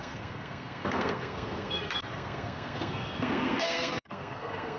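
Steady street-side din of traffic at a food cart, with short metallic clinks of steel vessels and utensils. The sound drops out for an instant about four seconds in and comes back changed.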